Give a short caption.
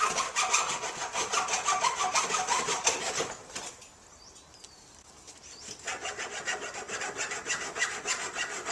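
Hand saw cutting wood with quick back-and-forth strokes, in two spells with a short pause between.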